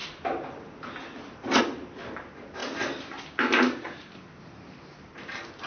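A series of short rattles and scrapes, about six in all, as small bolts, parts and tools are picked through and handled on a wooden workbench.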